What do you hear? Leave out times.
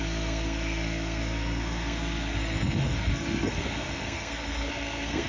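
Aquatic weed harvester's engine running steadily at an even speed while the harvester unloads cut tapegrass into a bin.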